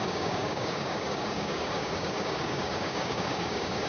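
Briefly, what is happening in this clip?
Steady loud rushing noise with a low rumble beneath it, unbroken throughout.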